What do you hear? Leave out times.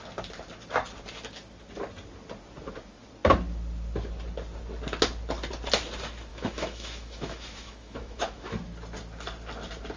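Cardboard trading-card box being handled and opened by hand: runs of short, sharp scraping and rubbing strokes, with scattered lighter taps and rustles between.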